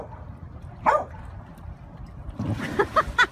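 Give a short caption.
Large dog barking in short, loud single barks, several times.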